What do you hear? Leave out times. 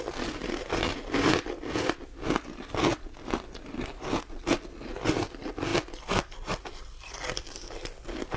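Ice chunks coated in matcha powder being bitten and chewed close to a clip-on microphone: a dense, irregular run of sharp crunches.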